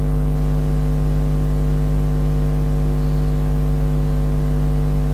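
Steady electrical mains hum, a low buzz with a stack of overtones, over a faint hiss.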